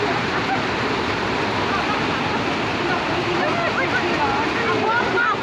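Heavy rain pouring steadily, with water running across the street. Voices are heard over it, growing more frequent in the second half.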